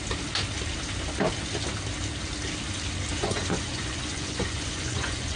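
Chicken pieces frying in a pan, a steady low sizzle, with a few sharp clicks, the loudest about a half and one and a half seconds in.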